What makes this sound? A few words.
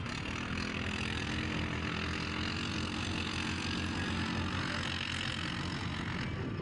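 ATV engine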